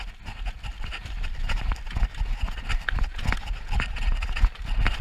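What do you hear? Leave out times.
Downhill mountain bike ridden fast down a dirt trail, heard from a camera on the bike: steady wind buffeting over the microphone, tyres rolling over dirt and roots, and constant rattling and knocking of the chain and frame over bumps.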